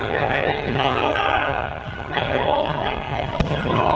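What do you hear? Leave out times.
Players' shouts and calls carrying across a football pitch during play, many voices overlapping, with occasional dull thuds of the ball being kicked.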